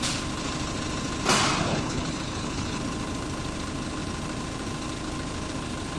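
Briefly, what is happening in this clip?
Forklift engine idling steadily.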